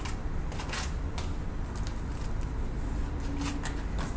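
Plastic rustling and scattered light clicks as vacuum-sealed bags of steak are handled and lowered into a plastic sous vide water bath. A steady low hum runs underneath.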